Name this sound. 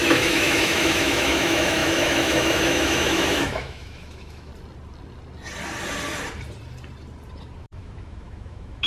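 kitchen tap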